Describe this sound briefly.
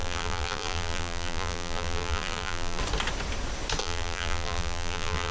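Typing on a computer keyboard: irregular runs of quick keystrokes, over a steady low hum.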